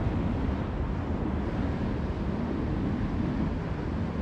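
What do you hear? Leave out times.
Surf breaking and washing up on a sandy shore, a steady rush, with wind buffeting the microphone.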